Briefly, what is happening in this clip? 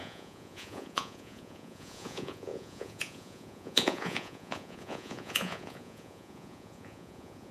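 Wet mouth smacks and chewing clicks while eating.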